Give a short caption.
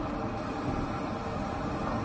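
Pet grooming dryer running with the warm air on: a constant blowing noise with a faint steady motor hum.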